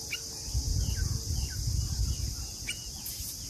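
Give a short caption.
Steady high-pitched insect drone.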